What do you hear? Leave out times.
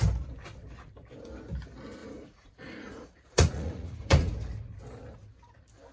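Doberman puppies eating kibble from plastic slow-feeder bowls on a wooden floor.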